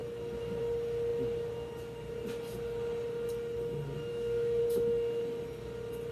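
A steady single-pitched hum holding one even pitch, with a few faint clicks.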